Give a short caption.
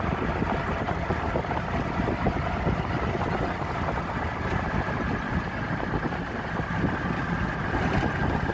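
Small engine of a three-wheeled auto-rickshaw running steadily on the move, with road and wind noise.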